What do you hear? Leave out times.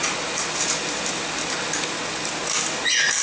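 Small scratching and scraping clicks of a knife blade carving away at the servo openings in a model glider's fuselage to clear the servo control horns.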